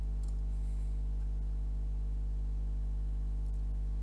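Steady low electrical hum from the recording chain, with a couple of faint mouse clicks, one about half a second in and one near the end.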